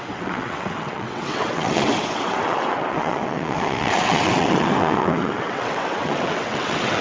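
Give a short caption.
Sea surf breaking and washing up a sloping concrete seawall in repeated surges.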